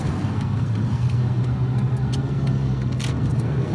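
Inside a moving car's cabin: a steady low engine and road hum, with a few light ticks or rattles around the middle.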